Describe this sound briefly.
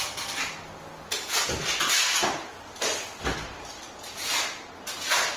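Lime mortar being scraped out of a plastic bucket and worked onto brickwork by hand.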